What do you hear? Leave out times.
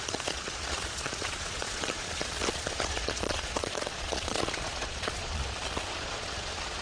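Steady heavy rain falling on wet stone paving, an even hiss with many sharp drop ticks close by.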